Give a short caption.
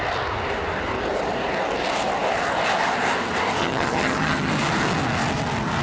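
F-16 fighter jet passing low with its engine in afterburner.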